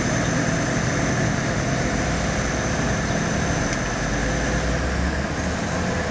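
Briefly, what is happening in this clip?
CAF diesel-hydraulic multiple unit's diesel engine running steadily as the train pulls out of the station.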